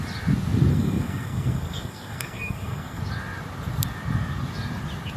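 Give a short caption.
Birds calling in short, repeated chirps with a few longer calls among them, over low gusts of wind on the microphone and three sharp clicks.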